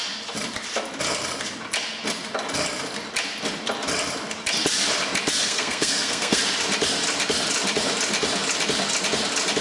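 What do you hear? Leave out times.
Cooper Stover 6 hp type KC single-cylinder stationary engine starting up as its flywheel is turned by hand.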